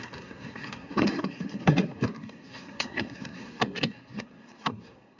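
Air filter housing cover on a Bobcat T630 skid steer being fitted back on and its latch clips snapped shut by hand: a string of sharp clicks and knocks about a second apart.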